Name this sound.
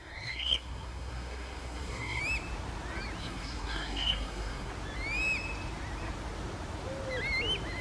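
birds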